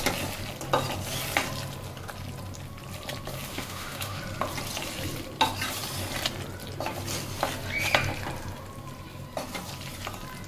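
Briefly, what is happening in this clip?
Duck curry sizzling in a pot as it is stirred with a spatula, the spatula knocking and scraping against the pot at irregular moments.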